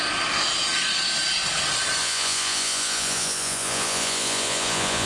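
Airliner passing low overhead on its landing approach: loud, steady engine noise with a high whine that slides down in pitch about two to three seconds in as it goes over.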